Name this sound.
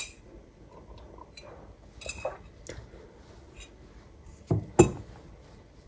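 mug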